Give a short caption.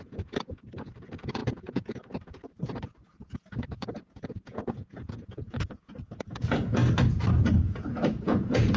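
Greenlee knockout punch being tightened through the sheet-metal side of a furnace cabinet: a run of light, irregular metallic clicks.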